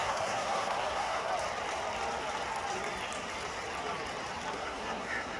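Ballpark crowd noise: a steady hubbub of many voices in the stands as the batter comes to the plate.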